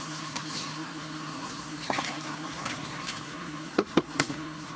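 Butter sizzling in a frying pan ahead of frying eggs: a steady hiss over a steady low hum. A few sharp knocks come about two seconds in and again near four seconds.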